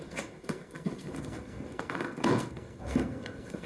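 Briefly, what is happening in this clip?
Cardboard box and plastic packaging being handled and opened: irregular rustling and crinkling with scattered knocks and clicks.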